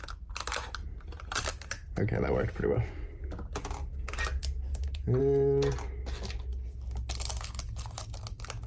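Plastic shrink-wrap on a pack of photocards crinkling and clicking as it is slit with a craft knife and handled. The clicks come irregularly and grow denser near the end as the wrap is worked loose.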